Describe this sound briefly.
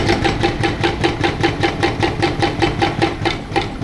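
ProSew 1933B industrial walking foot sewing machine stitching zipper tape to a bag panel.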